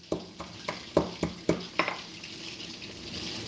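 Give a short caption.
Stone pestle pounding red chillies in a stone mortar for sambal.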